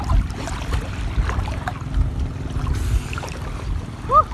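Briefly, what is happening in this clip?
A small boat moving over shallow water.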